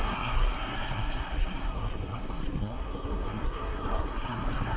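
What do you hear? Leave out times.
Ocean surf washing ashore, a steady rushing noise, with wind buffeting the microphone in a gusty low rumble.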